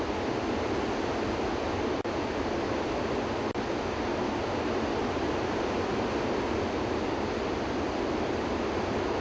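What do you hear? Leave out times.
Floodwater pouring from the Kaw Dam spillway gates, all eight open, into the churning stilling basin below: a loud, steady rush of water.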